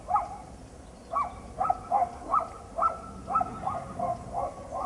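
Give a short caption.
Repeated short animal calls.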